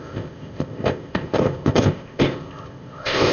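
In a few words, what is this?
oven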